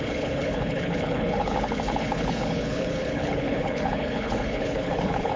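A 40 hp outboard motor running steadily at low revs, close to the camera.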